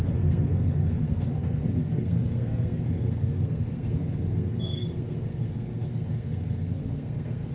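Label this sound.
elevator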